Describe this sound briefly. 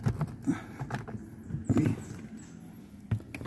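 Plastic clicks and knocks of a scan-tool cable's connector being pushed and worked into the OBD-II port under the dashboard: several irregular knocks.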